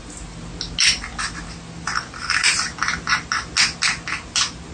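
Light, sharp clicks and taps of small plastic cosmetic jars and loose plastic sequins against a glass dish: one louder click about a second in, then a quick run of about a dozen clicks over the next few seconds.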